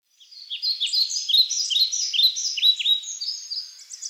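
Small birds chirping: a quick, overlapping run of short high chirps, many sliding down in pitch, starting about half a second in.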